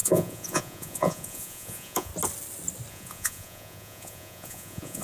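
Several light, irregular clicks and taps close to the microphone, most of them in the first two and a half seconds: shoes shifting on the hard shoreline ledge beside the camera.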